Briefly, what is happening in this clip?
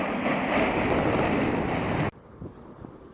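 Jet engine roar from a formation of F/A-18 Super Hornets flying past, with crackling and wind buffeting on the microphone.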